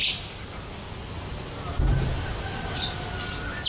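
Outdoor ambience with small birds chirping, once at the start and again near the end, over a thin steady high insect drone. A brief low bump comes about halfway through.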